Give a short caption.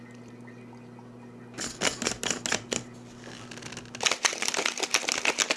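Kitchen work sounds: clusters of sharp clinks and knocks, like utensils and dishes being handled, over a steady electric hum.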